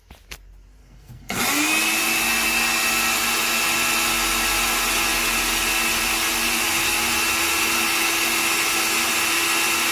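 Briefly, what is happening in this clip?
Electric mixer grinder running with its small stainless-steel jar, grinding dried neem leaves into fine powder.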